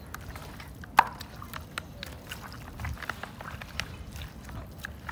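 Raw goat meat being washed by hand in a plastic basin of seawater: irregular sloshing, squelching and small splashes as the hands knead the meat, with one louder, sharper splash about half a second in.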